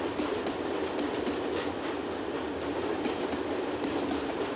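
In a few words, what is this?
freight train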